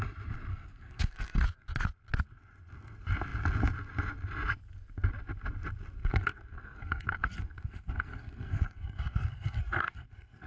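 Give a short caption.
Skis scraping and hissing over snow.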